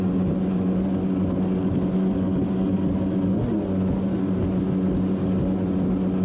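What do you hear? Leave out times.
Yamaha WaveRunner personal watercraft engine running steadily under way, with water spray hissing around the hull.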